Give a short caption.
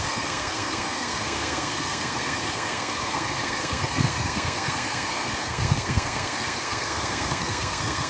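Steady rushing of river water pouring over a small weir, with scattered low thumps of wind on the microphone.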